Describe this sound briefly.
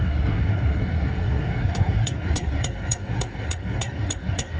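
Hammer striking a drift to drive a stuck piston pin out of the piston and connecting rod of a Continental IO-470 aircraft engine.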